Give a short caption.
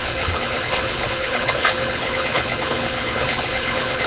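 A 6-quart, 575-watt bowl-lift stand mixer running steadily, its dough hook kneading flour and liquid into bread dough.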